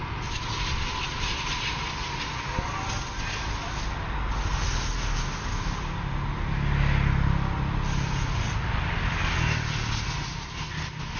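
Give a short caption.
PA800 mini electric wire-rope hoist running steadily as it lowers the forks of a stacker lift, mixed with a steady hiss that comes and goes.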